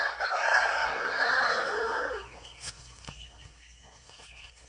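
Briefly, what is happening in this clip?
A rooster calling.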